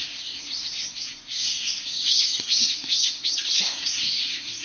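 Songbirds chirping: a quick run of many short, high, downward-sliding calls overlapping one another, busier from about one and a half seconds in.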